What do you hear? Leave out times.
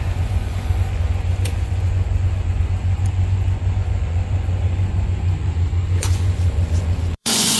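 Wind buffeting the microphone as a steady low fluttering rumble, with two faint clicks.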